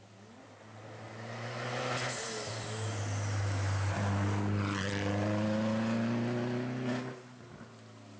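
Mini rally car engine under hard acceleration as the car comes up and passes close by. The note climbs steadily in pitch and is loudest in the middle, then drops away sharply near the end as the car goes past.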